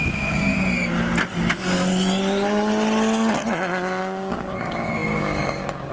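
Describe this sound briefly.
Ford Fiesta rally car's engine at full throttle, passing at speed.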